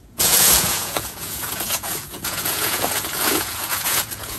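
White wrapping tissue paper rustling and crinkling as it is handled and pulled apart, starting sharply about half a second in and loudest just after it starts.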